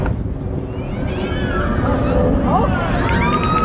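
Young players' voices shouting and calling during football play, over a steady low rumble.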